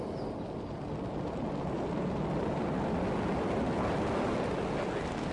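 Rocket noise of Space Shuttle Discovery in ascent, its two solid rocket boosters and three main engines burning: a loud, steady, dense rumble that builds a little louder about three and a half seconds in.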